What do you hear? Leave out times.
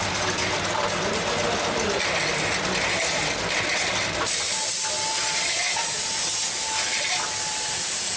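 Chocolate cream cup-filling machine running with a steady mechanical clatter.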